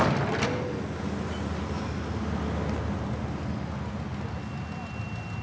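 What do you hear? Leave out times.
Steady low rumble of street traffic, city background noise.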